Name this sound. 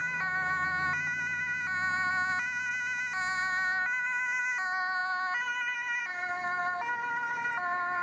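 police siren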